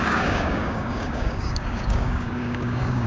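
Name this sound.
road traffic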